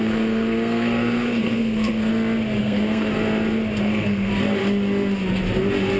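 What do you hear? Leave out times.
Honda Civic Type R EP3's four-cylinder engine running hard at high revs under race load, heard from inside the cabin, its pitch held high with brief dips and rises several times as the driver shifts and lifts, over steady road and wind noise.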